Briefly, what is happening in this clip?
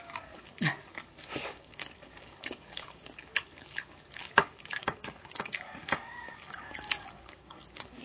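Mouth sounds of two people eating crispy lechon belly with their hands: chewing and biting with many scattered sharp crunches and smacks.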